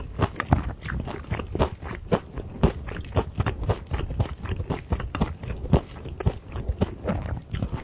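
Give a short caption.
Close-miked chewing and mouth sounds of someone eating beef bulgogi with soybean sprouts and glass noodles.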